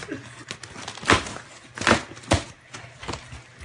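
Large corrugated cardboard shipping box being cut and torn open by hand: three sharp cracking rips, about a second in, two seconds in and half a second later, among smaller scrapes and rustles of cardboard.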